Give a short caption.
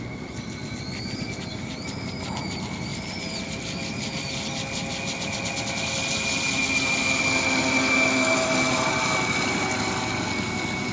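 Brushless electric motor of a 1 m scale RC cruiser running at speed.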